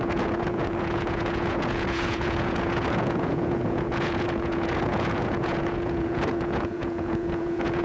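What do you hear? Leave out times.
Speedboat engine running steadily at speed, a constant high drone, with wind buffeting the microphone and spray hissing.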